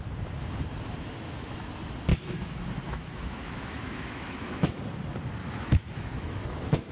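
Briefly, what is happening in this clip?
Aerial firework shells bursting in a display.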